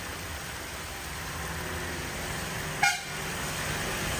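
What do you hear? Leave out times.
Road traffic.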